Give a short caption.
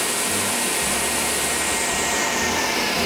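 Table saw running steadily and ripping wooden strips.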